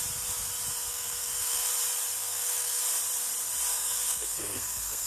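Tiedao 350-watt corded electric drill running steadily at its maximum 4500 RPM with nothing in the chuck, heard faintly as an even hiss with a thin steady whine.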